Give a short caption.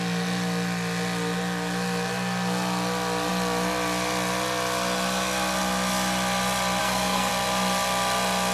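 Small-block V8 engine of a 4500-class pulling truck running flat out under load, dragging a weight-transfer sled. The engine holds a loud, steady high pitch throughout.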